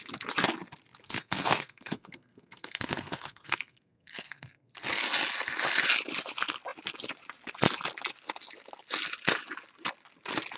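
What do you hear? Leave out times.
Plastic baseball card pack wrappers being torn open and crinkled by hand in irregular bursts, with short pauses between.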